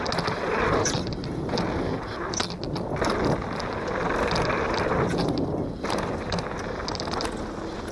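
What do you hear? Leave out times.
Downhill mountain bike rolling fast over a dirt trail. A steady rush of tyre and wind noise is broken by frequent sharp clacks and rattles from the bike over rough ground.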